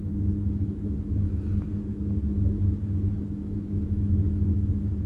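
A steady low hum, unchanging throughout, with a faint light knock about one and a half seconds in.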